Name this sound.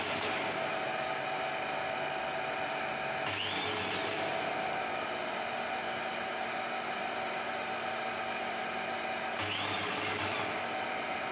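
injection pump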